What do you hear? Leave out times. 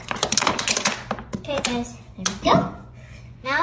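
Water poured from two plastic water bottles into a plastic bowl, a steady splashing pour that turns into rapid irregular glugging as the upturned bottles empty.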